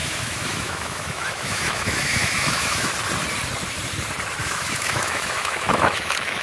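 Surf washing up a sandy beach, small waves breaking and foaming, with wind buffeting the microphone as a low rumble. A louder rush of surf comes near the end.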